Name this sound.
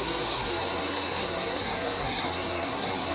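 bus engine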